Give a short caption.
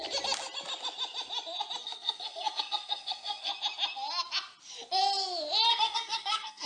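Baby belly-laughing.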